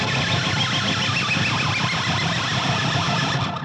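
Pick scrape on an electric guitar: the edge of the pick is rubbed along the G and B strings on the bridge pickup, through a very wet echo with multiple slow repeats. It starts abruptly, holds steady, then dies away in echo near the end.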